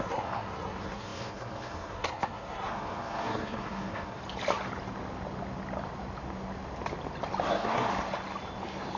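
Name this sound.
kayak paddle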